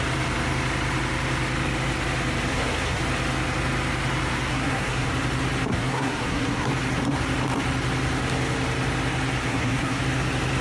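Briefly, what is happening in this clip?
Steady low machine hum, like a motor or appliance running. A few short knocks come late on.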